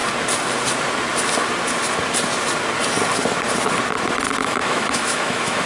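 Soft taps and rustles of an ink brush and paper being worked on a felt-covered table: a few faint ticks, then a quick cluster of light taps a little past halfway. Steady hiss underneath.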